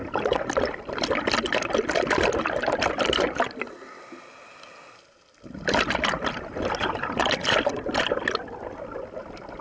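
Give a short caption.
Scuba regulator exhaust.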